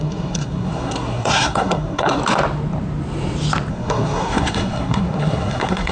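Steel pliers clinking and scraping on the metal shaft of an office chair's gas-lift cylinder as it is gripped and twisted to work it loose from the base: a few sharp metallic clicks, then a quick run of ticks near the end.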